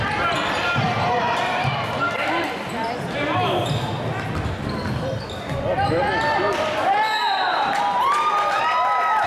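A basketball bouncing on a hardwood gym floor during play, mixed with players' and spectators' voices calling out in the hall. The calls grow busier over the last few seconds.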